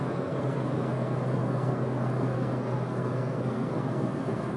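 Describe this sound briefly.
Steady road and engine noise of a car cruising at freeway speed, heard from inside the cabin.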